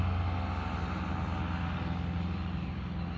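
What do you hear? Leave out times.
Paramotor engine and propeller running as it flies low overhead.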